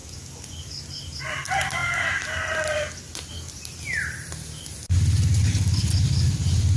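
A rooster crows once, a single call lasting about a second and a half, followed by a short falling bird chirp. Near the end a steady low rumble starts suddenly and becomes the loudest sound.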